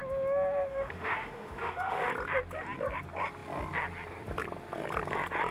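Southern elephant seals calling: a short, high-pitched cry in the first second, then a run of rough, guttural grunting calls.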